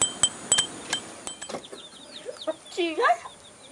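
A bicycle bell rung over and over, about eight quick ringing dings in the first second and a half. Then chicks peep in short falling notes and a hen clucks.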